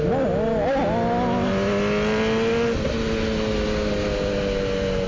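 Suzuki Hayabusa's inline-four engine running under way at road speed. Its pitch wavers up and down about half a second in, then climbs slowly, with a brief dip about three seconds in and another near the end.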